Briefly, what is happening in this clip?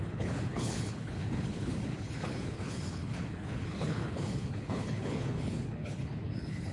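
A freight train's cars rolling past in a continuous rumble, steel wheels clattering over rail joints, with brief high-pitched wheel squeals now and then.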